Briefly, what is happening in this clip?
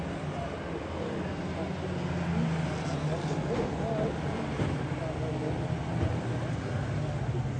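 Several Ministox (Mini-bodied oval racing cars) running together around the track, a steady mixed engine drone whose pitches waver as the cars accelerate and lift through the bends.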